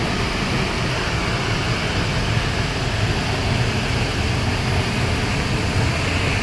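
Steady, even rushing roar of a waterfall.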